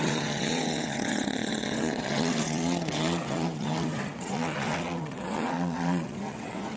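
Engine of a radio-controlled aerobatic model airplane, its pitch rising and falling over and over as the throttle is pumped during low manoeuvres.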